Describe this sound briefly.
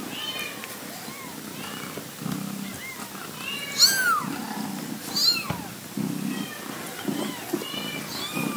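Newborn Siberian kittens squeaking and mewing in short high-pitched calls.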